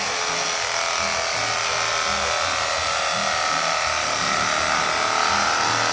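Electric carving knife running steadily, its twin serrated blades sawing through a pastry-wrapped roast; the motor cuts off near the end.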